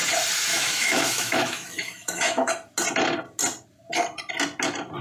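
Water splashed into the hot frying masala in a metal kadai sizzles for about two seconds, then a metal spatula scrapes and stirs against the pan in a quick series of short strokes as the masala is fried down.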